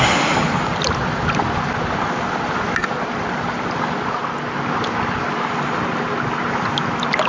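Brief splashing right at the start as a hand grabs a small brook trout at the surface of shallow pond water. Then a steady low hiss of water and wind, with one sharp click about two and a half seconds in and a few small clicks near the end.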